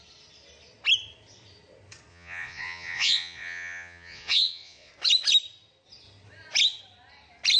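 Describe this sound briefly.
Javan myna calling steadily.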